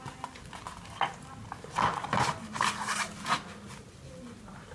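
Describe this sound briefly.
A few scattered soft knocks and rustles, as of things being handled.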